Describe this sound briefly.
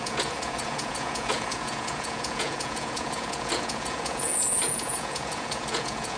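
Small metal lathe running.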